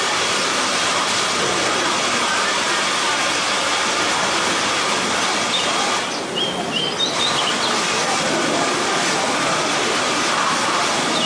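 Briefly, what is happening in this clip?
Small birds chirping in short rising notes.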